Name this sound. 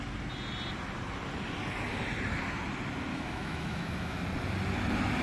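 truck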